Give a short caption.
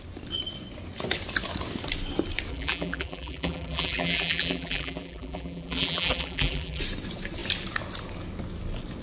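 Close mouth sounds of a person eating boiled lamb neck chops by hand: chewing and wet smacking, with sucking and licking of the fingers.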